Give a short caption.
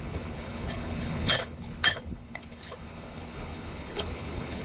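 Sharp metal-on-metal clinks, as of steel parts or a hammer knocking on metal.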